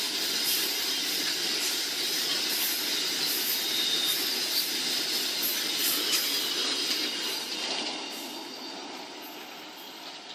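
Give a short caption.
Long-hood diesel locomotive hauling a freight train past at close range: engine and wagons running over the rails with rapid clicking of wheels on rail joints.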